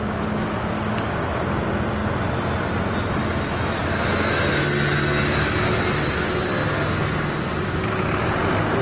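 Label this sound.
ship engine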